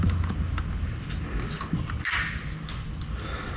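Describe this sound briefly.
Scattered small metal clicks and taps as a 10 mm nut is worked off the signal-wire terminal of a starter motor.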